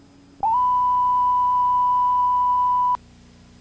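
A steady 1 kHz line-up tone on a commercial tape's slate. It starts just over half a second in and cuts off sharply about two and a half seconds later, over a faint low hum.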